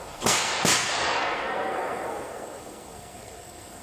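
Two sharp pyrotechnic bangs, about a third of a second apart, each followed by a hiss that fades away over about two seconds: airsoft grenades or thunderflashes going off, with white smoke spreading.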